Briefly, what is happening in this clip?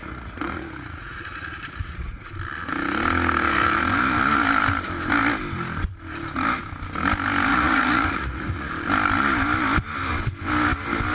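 Sport quad's single-cylinder engine revving hard while racing over dirt, its pitch climbing and dropping over and over with throttle and gear changes. Knocks and rattles from the chassis come through over the rough ground.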